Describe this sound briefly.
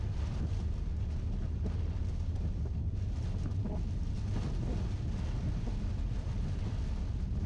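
Strong storm wind and rain buffeting a vehicle and the microphone near a tornado: a loud, steady low rumble with gusts, no speech.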